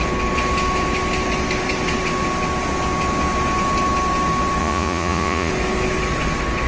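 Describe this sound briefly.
Machinery of a fortified (artificial) rice production line running steadily.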